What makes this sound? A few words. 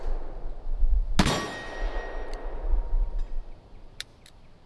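revolver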